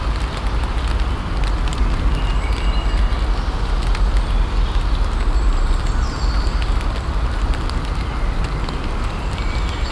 Stadtparkweg, Kiel, Deutschland - Light rain in the forest
Light rain falling on the leaves in the forest, singing birds, plane noise at the beginning, omnipresent traffic noise floor, cars crossing the expansion gaps of the two bridges about 1.5 km left and right to this position. Very low frequent rumble caused by a ship passing on the Kiel-Canal. Binaural recording with Tascam DR-100 MK III, Soundman OKM II Klassik microphone.